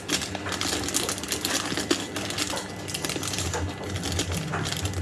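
Plastic sweet wrappers rustling and crinkling with irregular small clicks as hands dig through a stash of wrapped Halloween candy.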